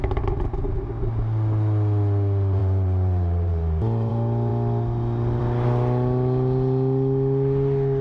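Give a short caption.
Resonator-deleted exhaust of an Audi S3 8V facelift's turbocharged 2.0-litre four-cylinder, heard from under the rear bumper while driving. The pitch falls.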